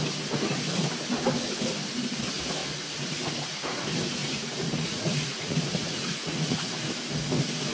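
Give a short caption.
Tap water running steadily into a plastic basin of water.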